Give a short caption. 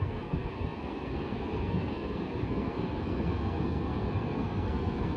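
Ocean surf breaking and washing in a continuous steady rush, with wind rumbling on the microphone.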